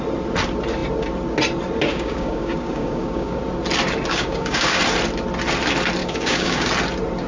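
Chef's knife tapping a few times on a plastic cutting board while trimming fat from raw chicken thighs, then a zip-top plastic bag crinkling and rustling for a second or two about three and a half seconds in as chicken goes into it.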